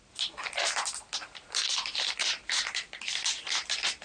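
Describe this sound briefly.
A cardboard SSD retail box and its packaging being handled: irregular rustling, scraping and crinkling as the box is opened and its paper inserts and bagged drive are taken out.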